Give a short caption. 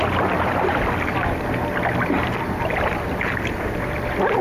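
Harbour water lapping and splashing around a kayak, with many short, sharp splashes through it.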